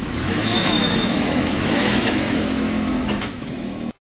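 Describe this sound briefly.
Motorcycle engine running as it is ridden through traffic, rising and falling with the throttle.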